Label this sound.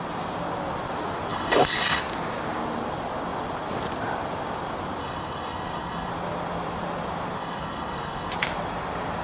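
golf club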